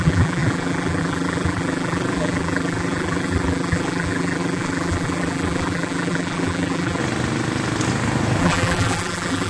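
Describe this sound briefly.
A small engine running at a steady speed.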